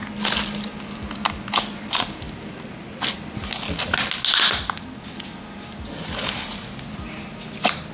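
Thick, glossy Elmer's Gue slime squeezed and kneaded by hand, making scattered sharp clicks and wet pops, busiest about four and a half seconds in.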